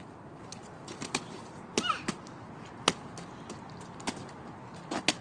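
Child's rubber boots stepping and splashing through a shallow mud puddle and wet slush: irregular short splats and squelches, about one a second. A brief high child's voice about one and a half seconds in.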